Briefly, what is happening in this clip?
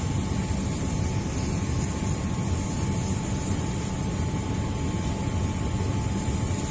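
Steady low mechanical drone of running machinery, unchanging throughout, with a faint constant whine above it.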